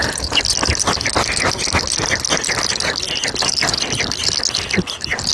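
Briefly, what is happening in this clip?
Leafy bundle of fresh herbs brushed and shaken over a person's head and shoulders, the leaves rustling and crackling in a dense, irregular patter.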